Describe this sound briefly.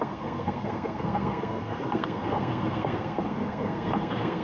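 Outdoor soccer match ambience: a steady noisy rush with faint short knocks and clicks scattered through it.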